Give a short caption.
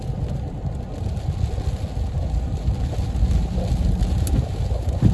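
Thunderstorm rain on a car, heard from inside the cabin as a steady low rumble, with traffic passing on the wet road alongside.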